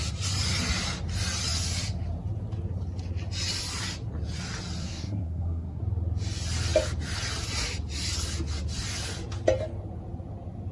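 Scrubbing on a dirty window frame and glass: a rough rubbing noise in uneven bursts of strokes with short pauses, and two light knocks, about seven and ten seconds in.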